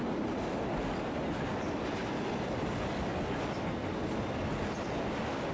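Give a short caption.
Freight train of autorack cars rolling past close by: a steady rumble of steel wheels on rail.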